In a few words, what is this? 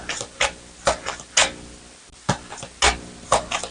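playing cards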